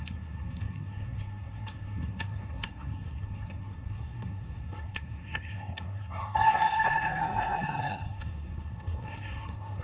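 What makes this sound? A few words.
rooster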